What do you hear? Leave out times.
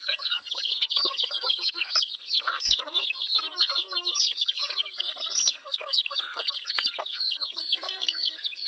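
A flock of native chickens and chicks feeding on scattered grain: a dense, continuous chatter of clucks, peeps and rapid pecking clicks.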